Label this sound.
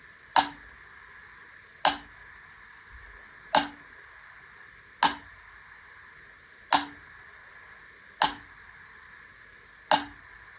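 metronome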